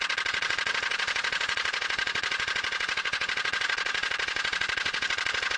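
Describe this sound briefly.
PP4V pop-pop (putt-putt) boat engine running.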